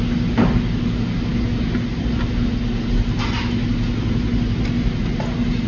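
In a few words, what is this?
machine hum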